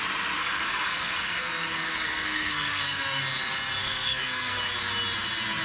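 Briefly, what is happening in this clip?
Angle grinder cutting through a vehicle's exhaust pipe.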